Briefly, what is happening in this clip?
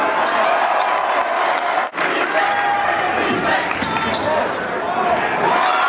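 Basketball game sound in a gymnasium: crowd voices and a ball bouncing on the hardwood.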